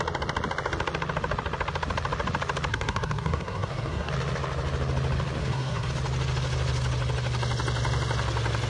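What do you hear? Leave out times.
Helicopter rotor blades chopping steadily as the helicopter descends to land.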